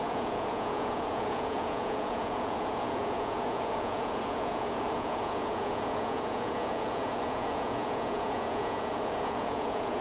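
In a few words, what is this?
paint sprayer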